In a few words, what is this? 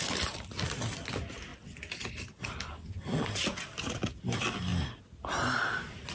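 card pack wrapper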